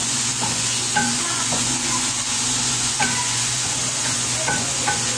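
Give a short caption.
Raw minced meat, just added to hot oil in a metal kadhai, sizzling steadily as it fries. Scattered light clicks and scrapes come through as it is stirred with a spatula.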